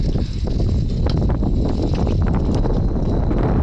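Wind buffeting the microphone of a handlebar-mounted camera on a moving bicycle: a loud, steady low rumble with road noise, and a few light ticks from the bike.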